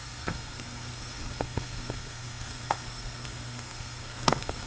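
Scattered clicks of a computer mouse, with a louder cluster of clicks about four and a half seconds in, over a steady low hum.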